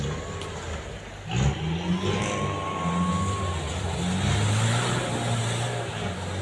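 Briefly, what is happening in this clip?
Off-road 4x4 jeep engines revving over and over, the pitch rising and falling as they are driven under load through deep mud.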